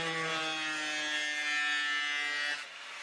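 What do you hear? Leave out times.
Small handheld corded power tool running with a steady motor whine.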